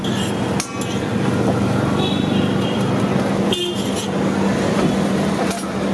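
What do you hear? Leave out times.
Metal spatula scraping and striking a flat griddle as a dosa is folded and chopped into pieces, giving sharp irregular clicks throughout, over a steady low hum.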